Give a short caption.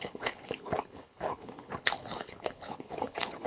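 Close-miked chewing of battered fried pork (tangsuyuk) in sauce, with many sharp, irregular crunches throughout.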